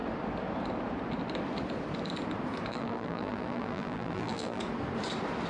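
Small metallic clicks and ticks of a screwdriver undoing the cap screws on a motorcycle clutch master cylinder reservoir, over steady background noise.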